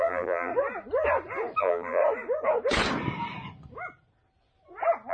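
Hunting dogs baying in a quick run of barks. About two and a half seconds in, a single loud shotgun shot cracks and rings out. A few more barks follow near the end.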